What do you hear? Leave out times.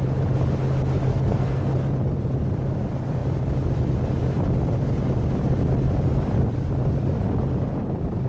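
Motorboat engine running at steady speed with a constant drone, under the rush of the boat's wake and spray and wind buffeting the microphone.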